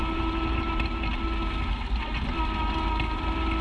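Side-by-side UTV's engine and drivetrain running steadily as it drives along a bumpy grass trail, over a low rumble. The engine note drops out briefly about halfway through, then comes back.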